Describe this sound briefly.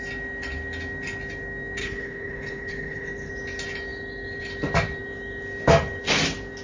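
Hand tap turned in a T-handle tap wrench, cutting a thread in a cast-iron manifold flange: small metallic clicks and creaks.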